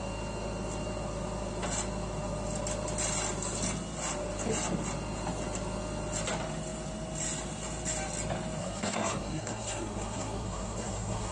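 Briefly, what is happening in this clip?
A JCB 3DX backhoe loader's diesel engine runs steadily under load while the backhoe arm digs soil.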